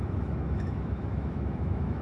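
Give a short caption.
A vehicle running: a steady low rumble that stays even throughout, with no breaks.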